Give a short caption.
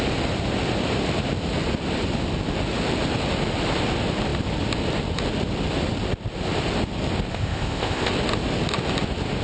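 Steady wind rush on the microphone of a camera riding on a moving motorcycle, a loud even roar with the road and bike noise blended underneath.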